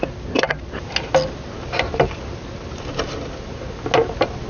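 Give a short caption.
Scattered small metallic clicks and clinks of the outboard's aluminium ignition plate and its coils and points being handled and lifted off the power head.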